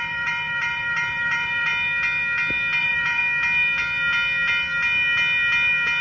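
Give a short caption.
Railroad crossing bell ringing on and on at an even pace while the signal lights flash, over the low rumble of an approaching train.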